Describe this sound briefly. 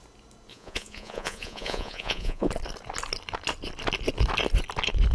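A mouthful of sushi roll chewed close to a microphone.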